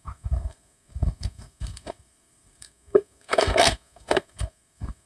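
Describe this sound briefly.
Soft clicks and knocks of handling.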